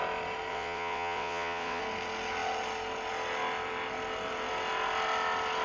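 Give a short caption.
Wood lathe running with a steady whine while a skew chisel takes a planing cut along a spinning spindle, its bevel floated on the wood, with a soft hiss of fine shavings coming off.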